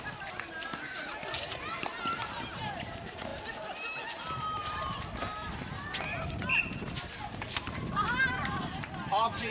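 Netball play on an outdoor hard court: players' running footsteps slapping and scuffing on the surface, mixed with scattered calls and shouts from players and onlookers.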